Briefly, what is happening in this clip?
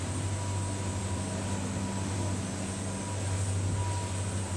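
Twin Caterpillar 3116 inline-six turbo-diesels (350 hp each) of a 32-foot Phoenix boat running at cruising speed: a steady low drone that swells and eases slightly, with a faint steady whine over it and a rush of wind and water.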